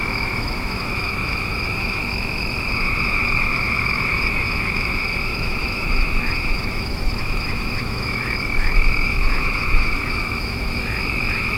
Freedom, MD, USA - The Sunken Hum Broadcast 150 - Watching Lightning Bugs and Listening to Crickets - 30 May 2013
The sounds on the backproch of my brother's house in Maryland.
Maryland, United States of America, 29 May, 22:00